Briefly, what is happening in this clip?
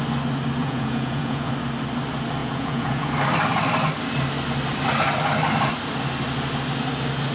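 A ship's engine running steadily with a deep hum that shifts slightly in pitch now and then.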